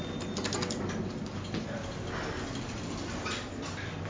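Modernized traction elevator car: a short high beep as a car button is pressed, then a quick run of clicks about half a second in as the door equipment works. A steady low hum runs under it as the car travels.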